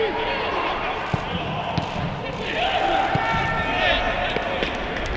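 Footballers shouting to one another on the pitch, with a few sharp thuds of a boot striking the football. There is no crowd noise, so the calls and kicks carry clearly around the empty stadium.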